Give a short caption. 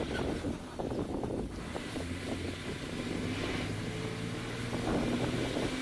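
Wind rushing over the microphone at the open window of a moving bus, with the bus's engine running low underneath and road noise.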